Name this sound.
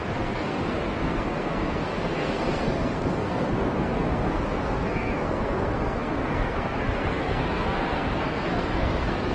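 ocean waves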